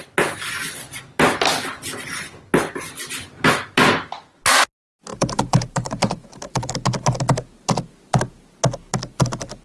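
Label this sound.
marker, keyboard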